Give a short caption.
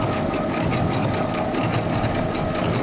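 Electric domestic sewing machine running steadily, sewing a buttonhole stitch around a fabric appliqué on a slow speed setting.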